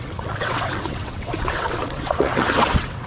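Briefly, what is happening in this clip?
Steady low rumble of highway traffic.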